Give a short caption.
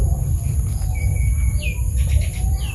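Wild birds chirping in short, sweeping notes that come in several bursts, over a steady high-pitched insect drone and a low rumble.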